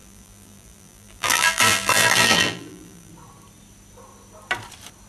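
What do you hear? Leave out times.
Hard ABS plastic parts of an RC truck cab clattering as the bonnet comes off by accident.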